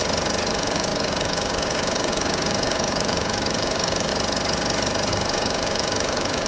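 Film projector running: a steady, rapid mechanical clatter with hiss, unchanging throughout.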